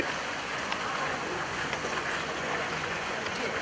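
Outdoor ambience: a steady hiss of background noise with faint, indistinct voices of people in the distance.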